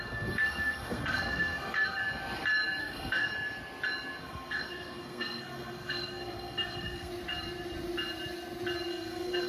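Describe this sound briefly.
Amtrak ACS-64 electric locomotive approaching and passing through a station.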